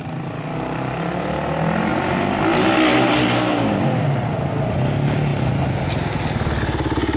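Polaris Predator 500 quad's single-cylinder four-stroke engine breathing through an aftermarket CRD exhaust, growing louder as the quad comes closer. Its pitch rises and falls with the throttle about three seconds in, then it runs steadily.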